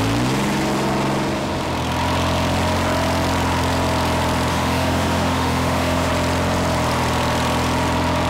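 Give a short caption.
New Holland 3630 tractor's diesel engine, modified with a turbo and reworked diesel pump, running loud and close. Its speed drifts slightly.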